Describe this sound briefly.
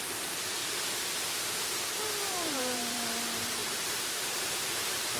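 Waterfall: a steady, even rush of falling water.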